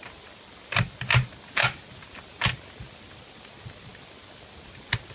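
Plastic clicks of a Rubik's brand 3x3x3 cube as its layers are turned by hand: four sharper clacks between about a half and two and a half seconds in, then a few fainter clicks near the end, with quiet gaps between the turns.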